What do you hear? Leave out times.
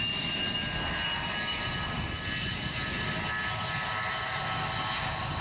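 Regional jet's rear-mounted turbofan engines running, a steady rumble under several whining tones that slowly fall in pitch.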